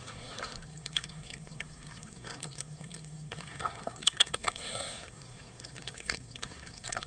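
Snake soup being served from a pot into a clay bowl: broth pouring and sloshing, with scattered clicks and knocks against the pot and bowl, busiest around the middle.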